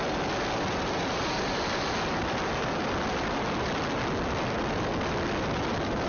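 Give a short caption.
Steady rush of wind noise on the microphone of a 100cc two-stroke laydown racing kart at speed.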